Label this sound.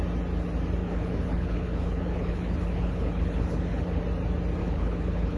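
hum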